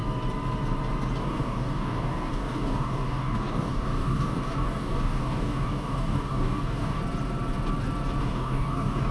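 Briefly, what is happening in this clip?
Fendt Vario tractor heard from inside the cab while driving: a steady engine drone with a high whine from the drive that drifts slightly in pitch.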